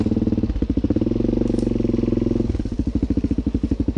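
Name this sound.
motorcycle engine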